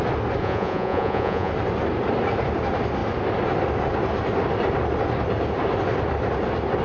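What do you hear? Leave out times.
Container freight train wagons rolling over a railway bridge, wheels clattering over the rail joints.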